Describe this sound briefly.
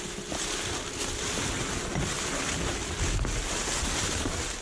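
Thin plastic trash bags rustling and crinkling in irregular bursts as gloved hands rummage through them, with a steady faint hum underneath.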